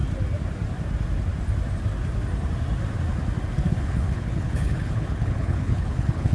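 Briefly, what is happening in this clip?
Steady city street traffic.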